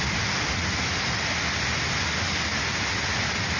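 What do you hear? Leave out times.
Steady rain falling.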